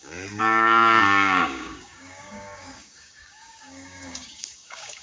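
A cow mooing once, a long low call whose pitch drops at its end. Fainter calls follow, and two sharp clicks come about four and a half seconds in.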